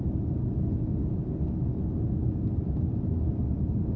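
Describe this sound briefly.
Scania Interlink bus on the move: a steady low engine and road rumble.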